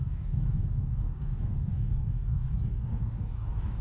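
1948 Chrysler Town & Country's straight-eight engine running at a steady cruise while driving, mixed with road and wind noise.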